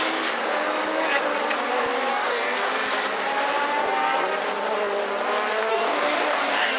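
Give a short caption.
Several rallycross buggy engines racing, revving high through the gears, the pitch climbing and dropping back again and again as they accelerate out of corners and pass.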